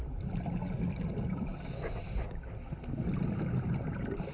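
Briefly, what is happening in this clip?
Scuba diver breathing through a regulator underwater: a short high hiss on each inhalation.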